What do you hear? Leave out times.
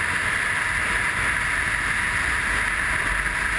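Freefall wind rushing over a camera microphone during a skydive.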